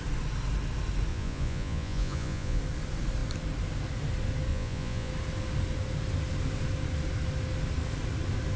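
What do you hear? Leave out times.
Steady low drone of running machinery in a ship's machinery space.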